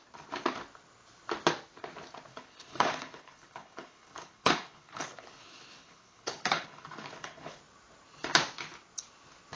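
Small jars and containers being handled and set down on a work surface: irregular clicks and knocks every second or two, with a few short scuffles in between.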